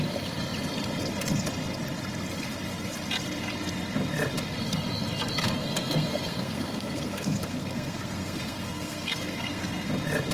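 Sound aboard a small boat on a river: water moving against the hull over a steady low hum, with a few faint knocks.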